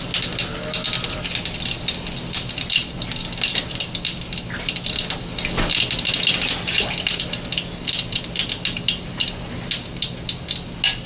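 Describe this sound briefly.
Mustard seeds popping in hot oil during a South Indian tempering with urad dal and dried red chillies.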